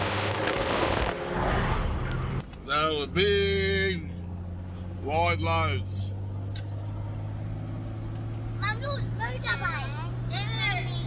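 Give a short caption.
Wind and road noise of a vehicle travelling at highway speed, with oversize trucks coming the other way.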